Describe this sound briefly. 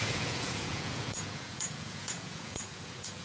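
Metal hammer tapping a bearing onto the hub of an Ape auto gearbox's counter (cluster) gear.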